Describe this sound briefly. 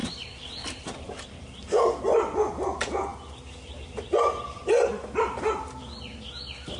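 Dogs barking over and over in irregular bouts of single barks and quick runs of barks.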